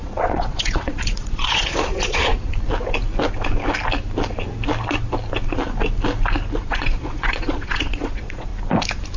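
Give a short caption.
Close-miked crunching and chewing of sauce-coated fried chicken: the crisp breading gives a dense, continuous run of sharp crackles between bites.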